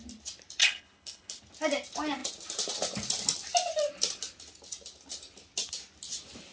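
Chihuahuas at play: a few short whimpers falling in pitch, over many light, scattered clicks of claws on a laminate floor.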